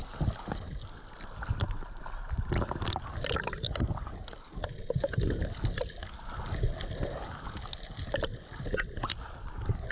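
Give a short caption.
Water sloshing and gurgling around a camera at and just below the surface, with many irregular clicks and knocks.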